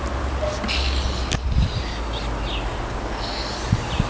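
Cap being twisted on a large bottle of cola: a brief hiss of escaping gas about a second in, then a single sharp click. Wind rumbles on the microphone throughout.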